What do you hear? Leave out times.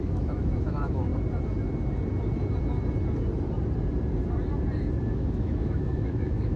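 Steady cabin noise of an Airbus A320neo on approach, heard from a window seat beside the engine: a deep, continuous rumble of engine and airflow, growing slightly louder past the midpoint.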